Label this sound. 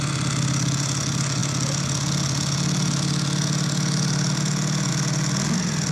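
motorcycle engine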